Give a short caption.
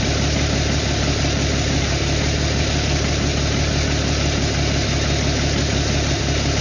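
An engine idling steadily, its speed and loudness unchanging throughout.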